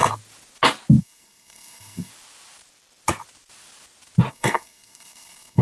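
Irregular sharp clicks and soft thumps, about eight in six seconds, with dead silence between them, picked up by a microphone on a video call.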